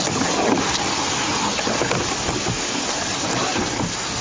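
Steady outdoor hiss with a few faint ticks and rustles scattered through it.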